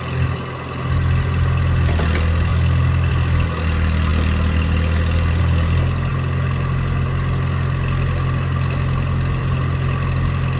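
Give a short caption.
Engine of a tracked log splitter running steadily.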